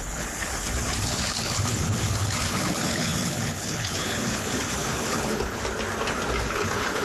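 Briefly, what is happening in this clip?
Model railway train running along the track, its coach wheels rattling and clicking over the rail joints.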